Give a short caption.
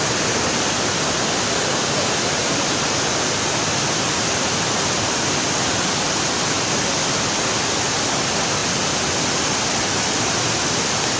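Steady, even rush of a waterfall's white water pouring over rocks.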